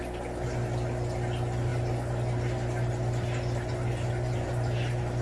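Aquarium aeration running: air bubbling up through the water from an airline and a sponge filter, over a steady low hum from the air pump. The hum swells about half a second in and eases near the end.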